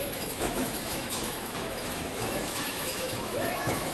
Play Center/Joypark Field Recording at Shopping Mall
The sound of the Play Center inside a shopping mall in Istanbul, Turkey.
You can hear sounds like bowling, people, air hockey.
I recorded this sound with my mobile phone.
You can use this sound any way you want.
air-hockey, airhockey, ambience, ambient, basketball, bowling, children, field, field-recording, gamecenter, joypark, kids, mall, people, play, playcenter, recording